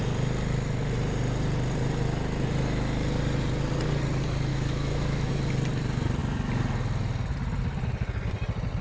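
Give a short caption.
Small engine of an off-road go-kart running steadily as it drives along a dirt trail.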